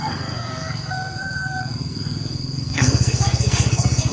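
A rooster crowing, a few held notes over a low steady hum. About three seconds in this gives way to a louder small engine running with a fast, even pulse, with high repeated chirps over it.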